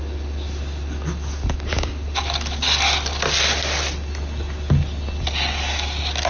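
Cardboard fries carton rustling and crinkling as a small child grabs it and drags it across a table, in two bursts, about two seconds in and again near the end, over a low steady hum.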